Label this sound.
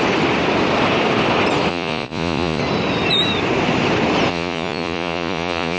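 ocean waves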